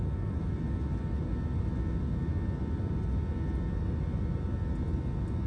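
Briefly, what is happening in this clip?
Airliner cabin noise: a steady, loud low rumble of the engines and rushing air.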